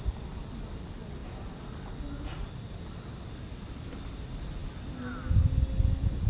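A chorus of cicadas shrilling steadily in the trees. A low, uneven rumbling noise joins it about five seconds in.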